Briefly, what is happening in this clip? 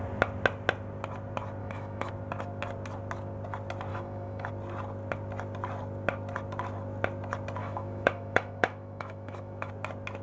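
Metal spoon stirring and scraping damp catfish feed pellets in a plastic bowl: many irregular small clicks and scrapes of spoon against pellets and bowl.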